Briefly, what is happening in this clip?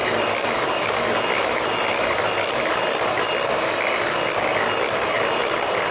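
Electric hand mixer beating eggs into creamed margarine and sugar in a glass bowl for cake batter.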